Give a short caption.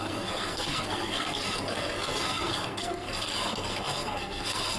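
Metal spoon stirring milk and powdered sugar in a steel bowl, a soft swishing with light scrapes and taps of the spoon against the bowl now and then.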